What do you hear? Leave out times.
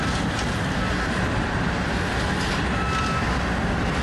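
Freight train of coal hopper cars rolling by with a steady rumble of wheels on rail, and short faint squeals now and then.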